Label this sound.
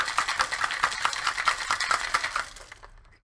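cocktail shaker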